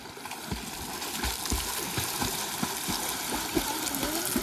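Water splashing and churning as people swim, with low thumps every half second or so.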